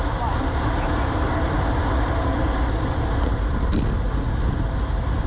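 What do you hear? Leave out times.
Steady wind rush and road noise on the microphone of a camera carried on a road bike at riding speed.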